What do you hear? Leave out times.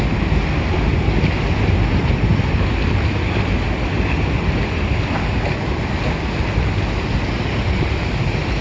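Motorboat engine running steadily, with water washing along the hull and wind buffeting the microphone.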